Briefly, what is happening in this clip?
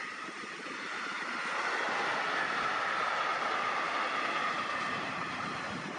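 DB Class 155 electric locomotive approaching and passing with a long train of hopper wagons, the wheels rolling loudly over the track.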